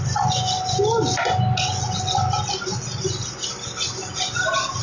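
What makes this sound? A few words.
brush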